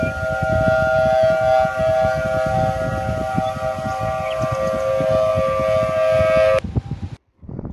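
A siren-like wail of several steady held tones over a rough low rumble, cutting off abruptly about seven seconds in. After a brief silence, a new wail begins rising steadily in pitch near the end.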